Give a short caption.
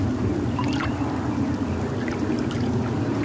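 Boat underway on a river: water splashing and gurgling against the hull over a low steady drone, with short splashes now and then.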